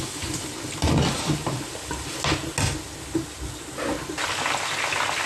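A glass pot lid knocking sharply against the pot three times as it is handled and lifted off. About four seconds in, a steady sizzle of turkey pieces deep-frying in hot oil comes up.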